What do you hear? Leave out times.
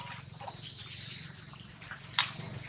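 Steady high-pitched chorus of insects, faint.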